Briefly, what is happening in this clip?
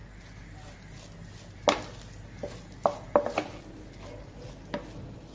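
A wooden spatula stirring chopped onions in a non-stick frying pan, with irregular knocks and scrapes against the pan.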